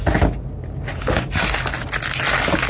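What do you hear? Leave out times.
Unboxing handling noise: a soft nylon binocular case being lifted out of a cardboard box, with irregular quiet rustles and a few light clicks.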